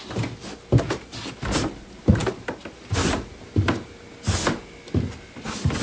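Footsteps going downstairs, about one to two a second, with the rustle and knock of a carried laundry basket.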